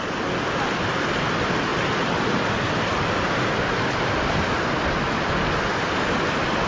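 Water rushing steadily over a low concrete weir, an even, unbroken hiss.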